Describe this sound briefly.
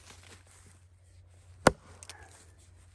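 Axe chopping into a felled log.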